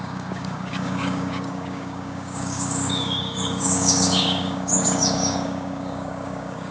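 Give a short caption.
Birds calling.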